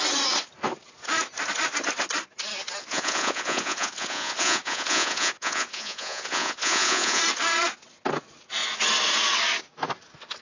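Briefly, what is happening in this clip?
Small electric drive motors and gearboxes of Diecast Masters 1/24 scale RC construction models (bulldozer and articulated dump truck) whirring in short stop-start bursts as they are driven.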